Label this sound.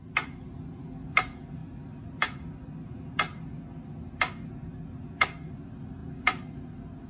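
ticking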